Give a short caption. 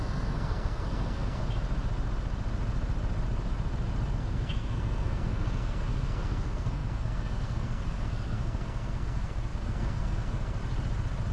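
Car engine and road noise as the car slows for a traffic light.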